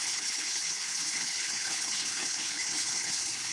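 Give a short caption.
Stand-mounted electric diamond core drill running steadily, its barrel bit grinding down into a concrete slab with a constant high whine.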